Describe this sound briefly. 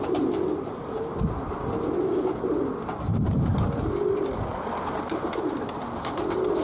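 Domestic pigeons cooing continually in a flock.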